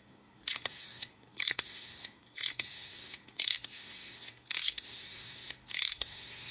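Rotary dial of an early Automatic Electric candlestick telephone, wound and let go again and again, whirring back after each pull about once a second, with small clicks between. The digits are dialed in turn, so the returns grow longer toward the higher numbers. The dial is being pulse-tested on a dial analyzer.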